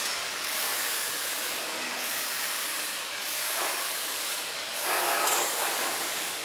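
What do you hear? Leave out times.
CNC wire-bending and end-forming machine running as it bends a steel rod.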